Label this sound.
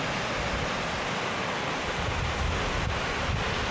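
waterfall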